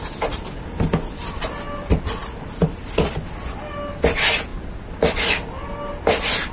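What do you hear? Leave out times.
Kitchen knife cutting soft rolled dough into diamond-shaped pieces.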